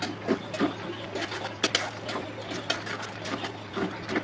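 Metal spatula scraping and knocking against an aluminium kadai while stirring thick khichuri, a quick irregular run of scrapes and clicks, over a steady low hum.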